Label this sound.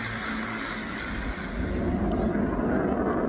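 aircraft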